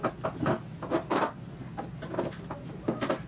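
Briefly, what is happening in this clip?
Irregular light clicks and knocks of metal screws being pushed into holes in plywood, and of the plywood pieces being handled on a bench.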